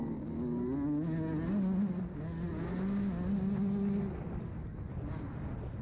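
Motocross bike engine under hard throttle, its pitch stepping up and falling back with throttle and gear changes, with a quick rev up and down near the end.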